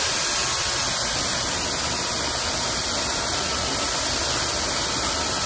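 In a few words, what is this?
pole saw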